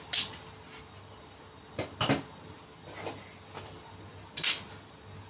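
Push-button folding knives being handled: a few sharp metallic clicks and clacks, loud just after the start and loudest near the end, with a quicker cluster of clacks in the middle.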